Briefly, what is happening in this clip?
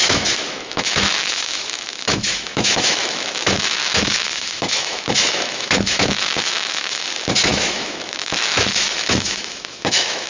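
Consumer aerial fireworks bursting overhead in rapid succession.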